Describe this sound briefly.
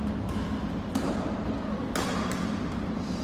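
Badminton rackets striking a shuttlecock back and forth in a rally.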